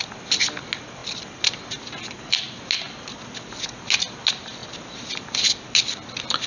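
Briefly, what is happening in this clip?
Pokémon trading cards being shuffled by hand, passed from one hand to the other.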